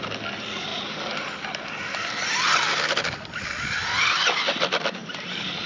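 1/16 scale brushed RC drift car running, its electric motor whining and sliding up and down in pitch as it speeds up and slows. A quick run of clicks comes about four and a half seconds in.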